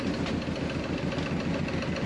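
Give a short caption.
Fishing boat's engine idling with a steady, even throb.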